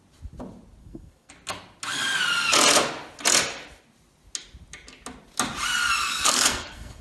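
Cordless power drill running twice, each time for about a second and a half with a high motor whine, as screws are driven into the wall boards; light knocks and clicks of handling between the runs.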